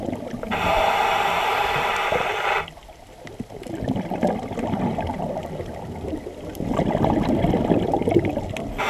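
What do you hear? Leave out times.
Scuba diver breathing through a regulator underwater.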